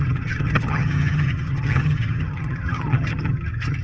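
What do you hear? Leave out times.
Electric motor and propeller of an RC trainer plane running on the ground, the pitch rising and falling as the throttle is worked.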